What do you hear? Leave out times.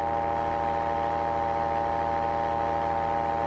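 Flylight Dragonfly microlight trike's engine running steadily in flight, holding one even pitch.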